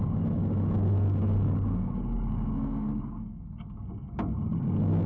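Demolition derby car's engine revving hard, heard from inside the stripped cabin; it eases off about two and a half seconds in, two sharp knocks come about a second apart, and it revs up hard again.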